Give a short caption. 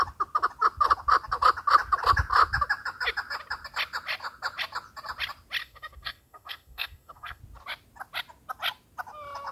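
Partridge calling.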